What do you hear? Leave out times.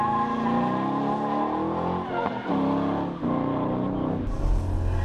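Drifting car: engine revving up and down several times with a sustained tyre squeal. In the first part it is the Mazda RX7's two-rotor rotary engine, heard from inside the car.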